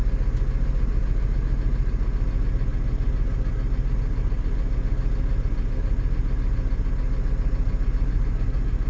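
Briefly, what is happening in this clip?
A steady low mechanical hum, like a running engine or motor, with no change in pitch or level.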